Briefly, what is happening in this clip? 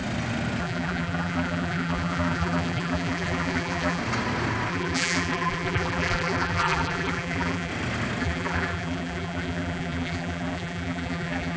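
Mobile crane's engine running steadily as it holds a heavy crate aloft.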